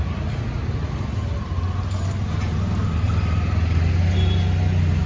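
A vehicle engine running close by over general street noise. It grows louder from about two seconds in and eases off near the end.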